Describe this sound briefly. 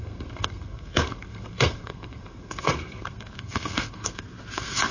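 Shrink wrap crinkling and tearing on a clear plastic Sharpie marker case, with scattered sharp clicks and snaps of the plastic case and marker caps as it is opened and handled.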